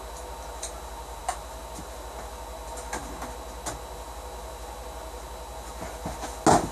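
Scattered faint clicks and taps of objects being handled, then one sharp loud knock near the end, over a faint steady hum.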